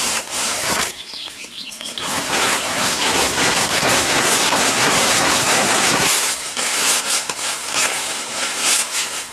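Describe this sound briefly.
Rustling and handling of nylon camping gear as a backpack is packed and a tarp is handled.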